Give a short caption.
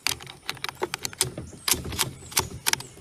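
Metal clicks and clacks of .30-06 cartridges being thumbed from 5-round stripper clips into a Johnson Model 1941 rifle's rotary magazine.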